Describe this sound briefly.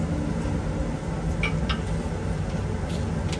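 Steady low hum of laboratory ventilation.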